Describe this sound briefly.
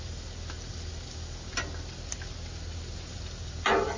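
Metal spatula scraping and clanking on the steel cooktop of a Blackstone griddle as shrimp and chicken are turned: about five short clanks with brief ringing.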